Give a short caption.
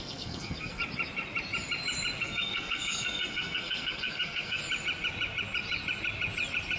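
Forest bird chorus: many short, high chirps and calls repeating throughout.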